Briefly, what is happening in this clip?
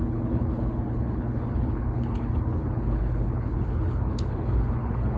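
Steady low rumble of distant city road traffic, with a faint drifting hum and a few small ticks.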